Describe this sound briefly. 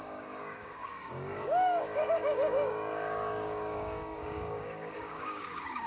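A car doing donuts on a parking lot: its engine is revved hard.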